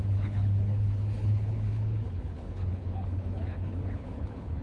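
Low, steady engine drone from a vehicle in street traffic. It stops about two seconds in and comes back briefly, over general street noise and faint voices.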